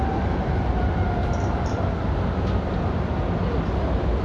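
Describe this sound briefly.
Interior ride noise of a 1965 ASEA M28 tram running along the track: a steady low rumble of wheels on rails.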